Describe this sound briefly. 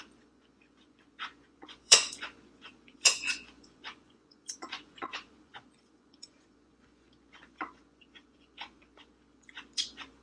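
A metal spoon clinking and scraping against a glass rice bowl in a few sharp clicks, between close-miked chewing and mouth sounds of someone eating.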